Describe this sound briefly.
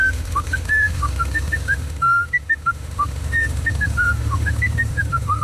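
Steady low engine rumble of the miniature tractor running.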